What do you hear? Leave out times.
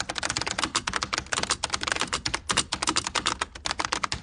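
Fast, continuous computer keyboard typing: a dense run of quick keystroke clicks.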